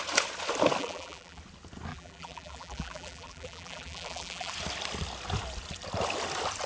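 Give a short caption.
Shallow lake water sloshing and splashing as a wet fish sling is lifted out and carried ashore by someone wading.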